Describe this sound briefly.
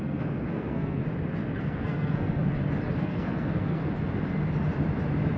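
Empty well cars of a BNSF intermodal freight train rolling past, a steady rumble of steel wheels on rail.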